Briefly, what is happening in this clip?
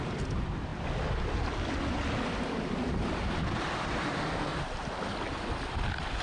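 Sea waves washing onto the beach, with wind buffeting the microphone as a heavy low rumble.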